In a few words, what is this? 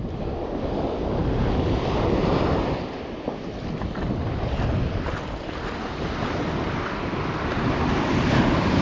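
ocean surf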